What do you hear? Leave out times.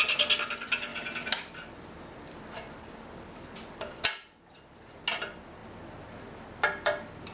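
Scroll saw running as it cuts a polycarbonate sheet.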